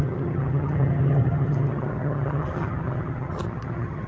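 Low engine rumble with a steady hum, loudest about a second in and easing off near the end.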